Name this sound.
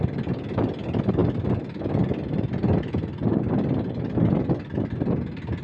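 boat engine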